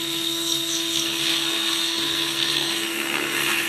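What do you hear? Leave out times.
Radio-controlled model helicopter in flight, its motor and rotor whining steadily, with the pitch gliding up and down as it manoeuvres.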